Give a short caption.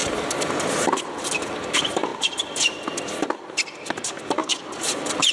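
Tennis being played on an indoor hard court: repeated sharp racket strikes and ball bounces through the rallies, with shoe squeaks on the court surface.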